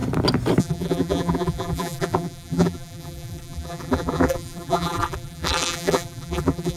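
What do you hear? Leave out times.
Handling noise from plastic Littlest Pet Shop figurines being moved and set down on a tabletop set: scattered light clicks and scrapes.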